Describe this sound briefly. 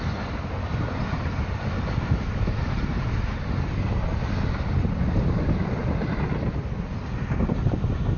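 Passenger coaches of an express train running past at speed close by: a steady, loud noise of wheels on the rails and rolling stock that carries on without a break.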